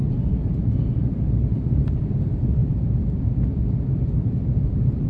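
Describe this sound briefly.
Steady low rumble inside the passenger cabin of an Airbus A330-300 in flight: engine and airflow noise.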